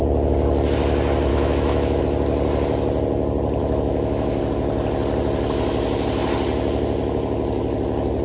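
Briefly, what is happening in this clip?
A boat engine drones steadily.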